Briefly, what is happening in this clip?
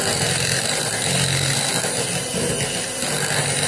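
White electric hand mixer running steadily, its twin beaters whisking a thick cream-cheese cheesecake batter in a glass bowl.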